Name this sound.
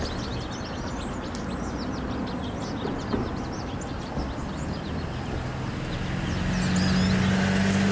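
traffic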